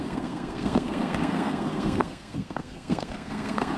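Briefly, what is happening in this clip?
Plastic ice-fishing sled dragged over snow-covered lake ice: a steady scraping hiss with frequent bumps and knocks.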